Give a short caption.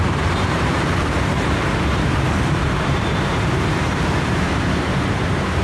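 Steady road traffic from a busy multi-lane street, mostly motorbikes and scooters with cars among them.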